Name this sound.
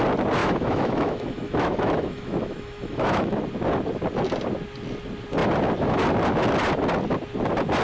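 wind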